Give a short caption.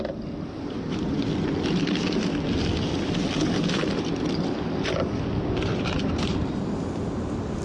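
Steady low rumble of wind on the microphone and ocean surf, with scattered sharp clicks and rustles as plastic bait bags and tackle containers are handled.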